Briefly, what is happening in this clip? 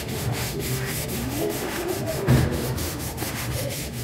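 Hand sanding a carved wooden table edge with a folded sandpaper pad.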